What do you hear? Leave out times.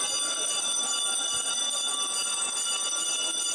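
Bells ringing on without a break, heard as a set of steady high tones that do not fade, over a faint murmur of the crowd in the echoing church.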